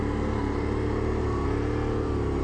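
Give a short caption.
ATV engine running while being ridden, its pitch rising and falling repeatedly with the throttle.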